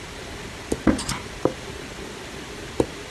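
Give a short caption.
A few sharp clicks and knocks.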